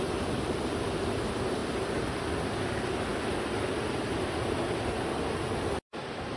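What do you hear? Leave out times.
Steady rushing of a waterfall's falling water.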